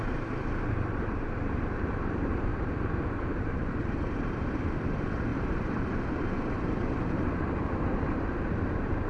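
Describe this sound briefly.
Kawasaki Versys 650 parallel-twin engine running steadily while riding, mixed with a constant rush of wind over the microphone.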